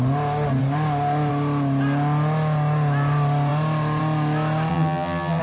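Suzuki Jimny 4x4's engine revving up in steps, then held at high revs under load as it climbs out of a mud hole.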